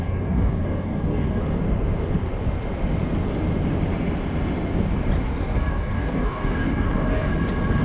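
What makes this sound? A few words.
wind noise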